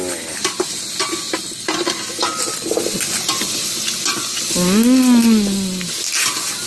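Jerusalem artichokes sizzling in a stainless steel pot on a camping gas stove, stirred with a slotted spatula that scrapes and clicks against the pot. A drawn-out pitched tone rises then falls a little past halfway.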